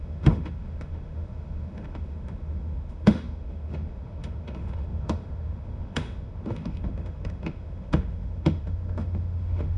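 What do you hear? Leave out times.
Irregular sharp clicks and taps of a hand tool working the plastic clips and fasteners of a car's fender liner.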